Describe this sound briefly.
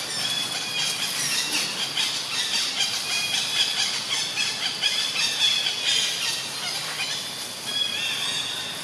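Many overlapping high-pitched animal calls: short chirps and squeals, some held briefly at one pitch, others sliding, going on throughout.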